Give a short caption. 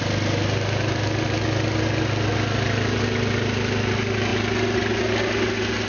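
Walk-behind snow blower's small gasoline engine running steadily under load.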